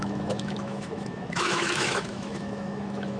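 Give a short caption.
Aquarium water being scooped and poured.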